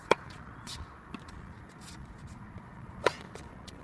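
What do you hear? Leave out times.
Tennis ball struck by a racket in a rally.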